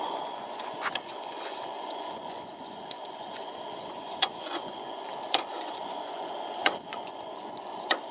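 Food frying in a pan on a portable gas camp stove: a steady low rush with scattered sharp pops and clicks, which come closer together near the end.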